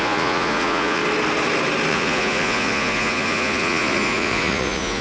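A heavily loaded lorry's diesel engine running as the truck creeps past close by, a steady loud drone with a faint high whine slowly falling in pitch.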